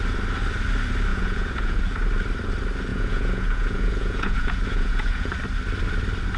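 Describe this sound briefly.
BMW GS dual-sport motorcycle riding a muddy, rutted dirt road: steady engine drone and road noise heard from on the bike, with a few short knocks and clatters over the ruts.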